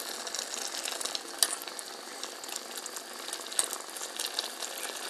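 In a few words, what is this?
simmering food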